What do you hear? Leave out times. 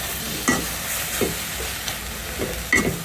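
Pointed gourd and mustard paste frying in a metal kadai, sizzling steadily, with the scrape and clink of a perforated metal spatula stirring against the pan.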